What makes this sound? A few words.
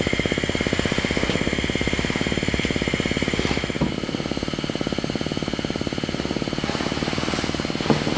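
hand mixer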